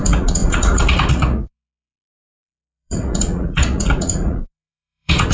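Computer keyboard keys clicking in three short rapid runs, with dead silence between them.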